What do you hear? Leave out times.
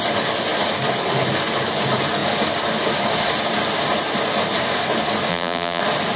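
A steady hiss of background noise.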